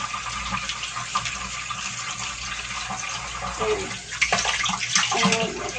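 Tap water running while a baby bottle is scrubbed with a bottle brush, with small knocks of the bottle and brush throughout.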